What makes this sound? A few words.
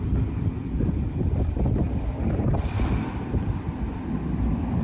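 wind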